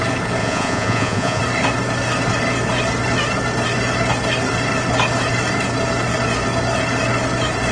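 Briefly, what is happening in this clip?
Stand mixer running steadily with a low hum as it kneads a rich yeast dough, with a few faint clicks.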